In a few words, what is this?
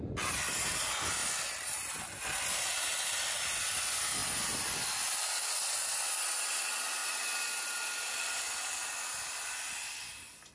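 circular saw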